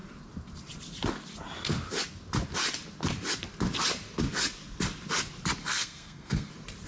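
Quick rubbing and scuffing strokes, about two a second, starting about a second in and stopping shortly before the end, as hands and shoes are worked against cloth and pad while getting ready to climb.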